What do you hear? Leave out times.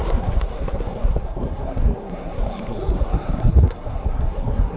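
Wind buffeting the microphone while riding a bicycle along a paved road.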